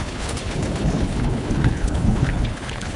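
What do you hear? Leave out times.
Hail and heavy rain pelting down.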